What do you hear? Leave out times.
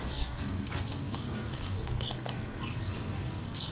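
Steady low background noise with scattered light ticks and clicks and a few brief high chirps.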